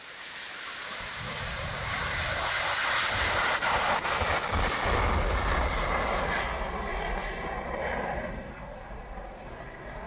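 F-15C Eagle fighter jet's twin turbofan engines at full takeoff power, a deep jet roar that builds as the aircraft lifts off and passes. It is loudest about halfway through, then fades as the jet climbs away.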